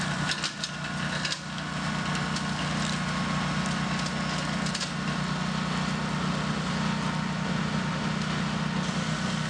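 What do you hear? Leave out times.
DR Field & Brush Mower's 17 HP Kawasaki engine running steadily under load as the mower cuts through leaf litter and brush, with frequent crackling and snapping of sticks in the blade.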